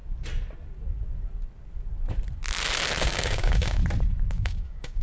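Pyrotechnic special effects firing: a faint pop about half a second in, then a loud rushing burst lasting about a second, followed by several sharp cracks and a shorter rushing burst near the end.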